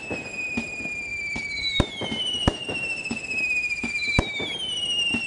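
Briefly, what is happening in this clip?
Standard Fireworks 'Interstellar' single-ignition firework cake firing shot after shot.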